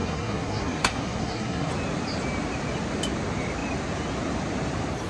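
Steady outdoor background noise with a few faint high chirps in the first half and two sharp clicks, about a second and three seconds in.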